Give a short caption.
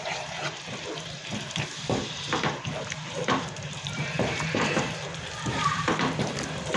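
A spatula stirring a thick tomato-onion masala in a frying pan.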